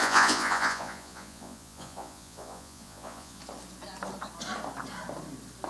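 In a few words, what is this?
applause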